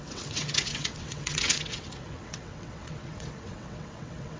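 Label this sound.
paper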